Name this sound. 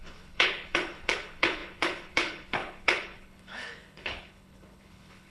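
clapping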